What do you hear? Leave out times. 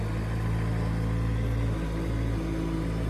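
Diesel engine of a 2016 MEC 60-J boom lift running steadily.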